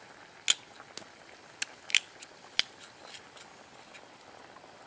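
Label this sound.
boiling soup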